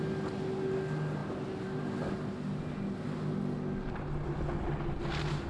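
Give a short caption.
Outboard motors on fishing boats running at speed, a steady engine drone that shifts in pitch as different boats pass, over the rush of spray and wind on the microphone.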